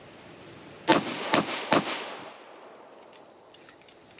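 A 9mm Glock pistol fired three times in quick succession, a little under half a second apart, each shot trailing a short echo. These are the last three shots of a four-round timed draw-and-fire string.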